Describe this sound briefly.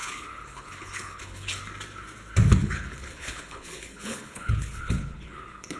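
Paperboard retail box being opened by hand: scattered rustling, scraping and light clicks as the flaps are pulled open and the inner box slides out.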